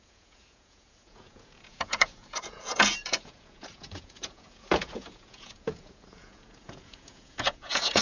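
Clinking and clattering of small hard objects being handled, in two loud bunches of sharp clicks about two and eight seconds in, with single knocks between.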